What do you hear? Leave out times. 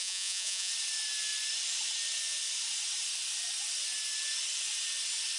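Handheld router cutting walnut at the base of dovetails, with dust extraction running.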